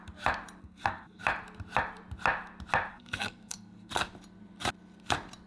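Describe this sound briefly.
Chef's knife chopping Korean radish and zucchini on a wooden cutting board.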